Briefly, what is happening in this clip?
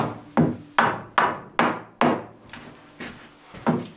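Wooden bed frame being fastened together.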